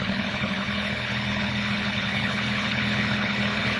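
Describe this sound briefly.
Electric jigsaw running steadily as its blade saws through marine plywood, trimming the excess plywood flush along the edge of a boat hull.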